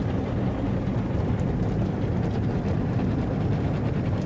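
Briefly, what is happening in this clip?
Automatic car wash heard from inside the car: rotating brushes and water spray scrub across the windows and body in a loud, steady rumble.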